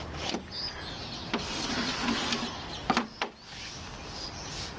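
Steady background hiss with a few short, sharp taps; the loudest two come close together about three seconds in.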